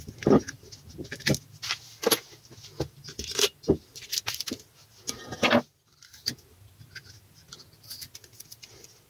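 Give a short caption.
Scattered clicks, knocks and short scrapes of small parts and tools being handled, uneven and irregular.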